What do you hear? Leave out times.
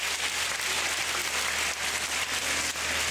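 Audience applauding steadily, many hands clapping together.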